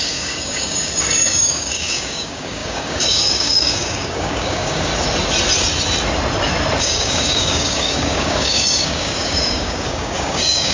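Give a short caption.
Freight train passing.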